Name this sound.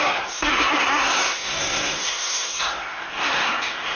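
metal scraping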